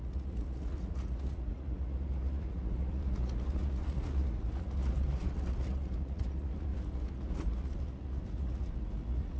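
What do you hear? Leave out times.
Car driving along a snow-packed road, heard from inside: a steady low rumble of engine and tyres.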